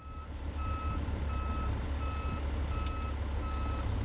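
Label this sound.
truck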